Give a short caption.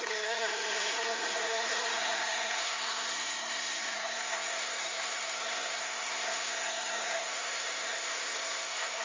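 Roban Airwolf 800-size scale RC helicopter in flight, its rotor and drive making a continuous whine of several steady tones.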